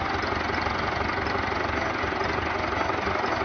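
Diesel engine of a compact wheeled excavator running steadily as it works, a continuous low rumble that eases slightly near the end.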